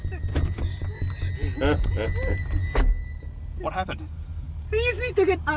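Steady low rumble of a car's interior while driving, with a woman's short, distressed vocal sounds breaking in several times and a sharp click about three seconds in.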